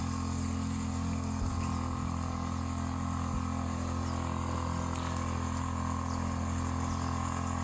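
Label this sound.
crop sprayer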